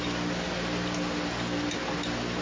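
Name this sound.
hex key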